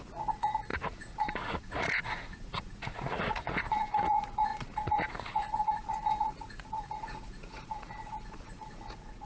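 Goats in a herd, with a repeated clear ringing note and sharp knocks and rubbing close to the microphone as a horned billy goat nuzzles it. The loudest knock comes about one and a half seconds in.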